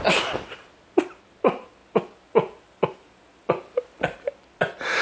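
A person's short, sharp bursts of breath and voice, roughly two a second, with a longer breathy burst near the end.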